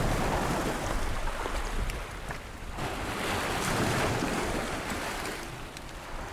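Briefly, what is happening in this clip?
Surf washing over and through the rock blocks of a jetty.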